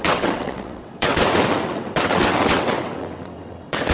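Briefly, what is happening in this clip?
A volley of shotgun blasts from several hunters at ducks overhead, about seven shots, some nearly on top of each other, each trailing off in a long echo through the timber.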